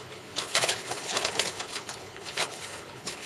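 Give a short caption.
Clear plastic bags and nylon wrapping crinkling and rustling in irregular bursts as they are handled.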